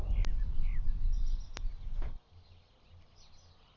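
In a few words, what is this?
birds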